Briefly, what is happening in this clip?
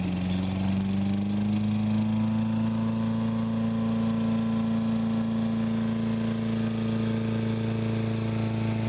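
Tecumseh 6.5 hp engine of a Toro Recycler lawn mower running steadily on a newly fitted aftermarket carburetor.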